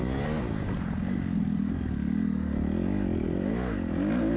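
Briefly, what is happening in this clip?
Kawasaki 250cc dirt bike engine being ridden hard, its revs rising and falling again and again as the throttle is worked.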